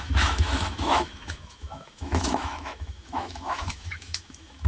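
A small cardboard product box handled in the hands: irregular rubbing, sliding and light clicks of the card against the fingers as it is turned over.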